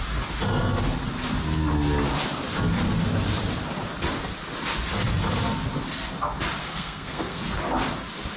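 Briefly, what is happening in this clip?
Holstein heifers mooing several times, in short calls, over scattered rustling and knocking of straw and pen gear.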